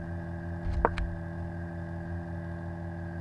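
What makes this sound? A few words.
mouse click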